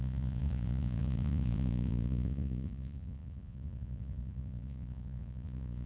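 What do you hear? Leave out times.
Car and motorcycle engines in street traffic, running with a low steady engine note.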